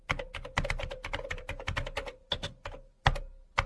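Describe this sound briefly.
Computer keyboard typing.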